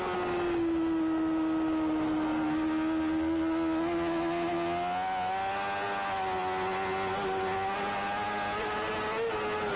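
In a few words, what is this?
motorcycle engine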